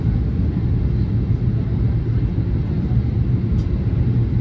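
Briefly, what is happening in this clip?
Steady cabin noise inside a Boeing 737-800 in flight: the low, even rumble of its CFM56-7B turbofan engines and the air rushing past the fuselage, heard from a window seat by the wing.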